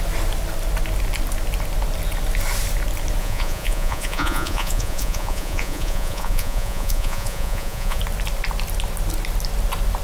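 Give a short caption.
Maltipoo puppy eating from a clear bowl: steady, quick chewing and licking, with many small clicks throughout.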